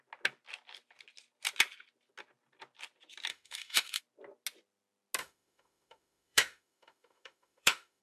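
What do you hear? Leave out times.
Small magnetic metal balls snapping together with sharp, irregular clicks as sheets of them are pressed together and stacked, with stretches of softer rattling as the balls roll and settle against one another.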